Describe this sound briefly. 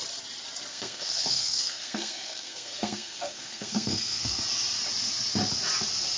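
Kitchen faucet running into a stainless steel sink.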